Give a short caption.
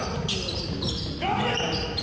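A basketball being dribbled on a hardwood court in an echoing gym, amid the voices of players and spectators, with a couple of brief high squeaks.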